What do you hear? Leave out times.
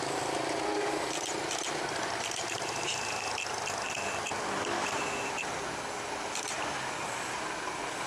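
CC 201 (GE U18C) diesel-electric locomotive running as it approaches at low speed.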